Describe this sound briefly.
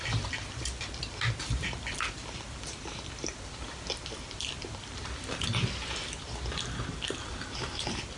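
Chewing and biting sounds of people eating seafood boil.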